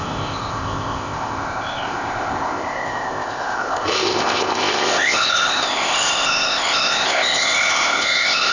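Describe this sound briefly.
Whine of the Durafly Slow Poke's electric motor, falling steadily in pitch as the throttle comes back.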